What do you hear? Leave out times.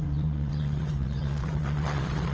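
A steady low hum throughout.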